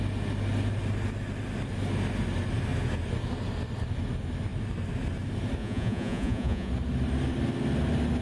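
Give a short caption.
Engine and road noise heard from inside a moving vehicle, a steady low hum under a wash of tyre and wind noise.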